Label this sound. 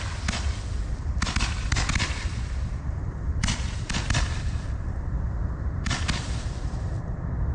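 fireworks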